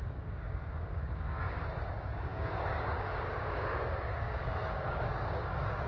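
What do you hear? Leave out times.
Airbus BelugaXL's two Rolls-Royce Trent 700 turbofans at takeoff power.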